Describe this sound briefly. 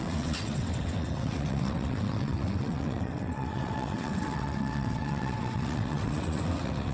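Covered goods wagons of an Indian Railways freight train rolling past close by: a steady loud rumble of wheels on rail with clickety-clack over the joints.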